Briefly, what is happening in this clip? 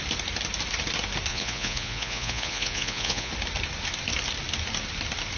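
Steady rain falling on leafy garden plants and trees: an even hiss dotted with the fine ticks of individual drops striking leaves.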